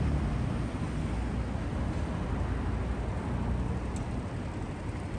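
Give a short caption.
City street traffic: cars and small trucks driving past, a continuous rumble of engines and tyres that swells and fades as vehicles go by.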